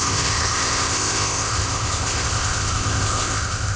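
CNC mill spindle running as a small end mill cuts a groove in a motorcycle cylinder. A high whine grows louder from about two seconds in. It sounds terrible, which is put down most likely to a badly ground radius on the end mill, or else to the cut crossing between cast iron and aluminium.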